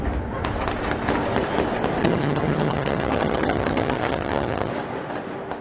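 Heavy gunfire from an armed police assault: many shots in quick succession, with a few louder blasts among them.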